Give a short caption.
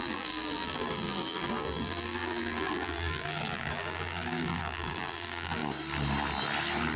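Radio-controlled helicopter in flight, its motor and rotors running with a high whine whose pitch rises and falls as it throws aerobatic manoeuvres.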